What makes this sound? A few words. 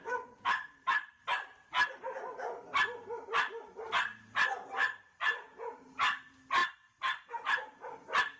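dog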